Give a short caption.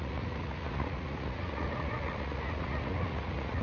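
Orchestral film score of low, sombre sustained notes over the steady hiss of an old optical soundtrack.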